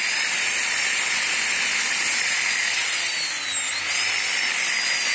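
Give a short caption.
Handheld angle grinder running at full speed, grinding old grout out of the joints between stone paving slabs. Its high whine dips and recovers a few times as the disc bites into the joint.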